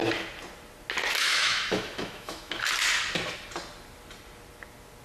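KWA ATP airsoft pistol being handled: a string of light clicks and knocks, with two louder scraping sounds about a second and a half and two and a half seconds in.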